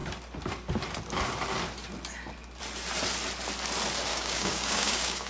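Clear plastic wrap crinkling and tearing as it is pulled off a skateboard deck, with scattered crackles and a louder stretch of rustling in the middle.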